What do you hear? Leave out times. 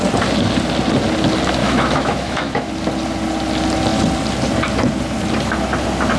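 Komatsu hydraulic excavator's diesel engine running steadily.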